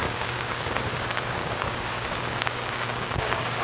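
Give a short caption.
Steady crackling hiss with a low hum and scattered faint clicks: the surface noise of an old 1950s film soundtrack between lines of dialogue.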